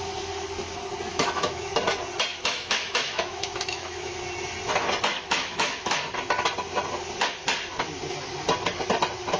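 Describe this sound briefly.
Hammer blows on a car body panel during collision repair, over a steady mechanical hum.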